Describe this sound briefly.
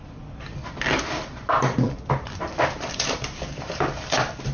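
An Upper Deck Ultimate hockey card box being opened by hand and the pack inside unwrapped.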